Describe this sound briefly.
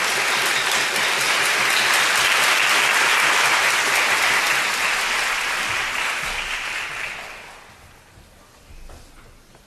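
Audience applause in a concert hall.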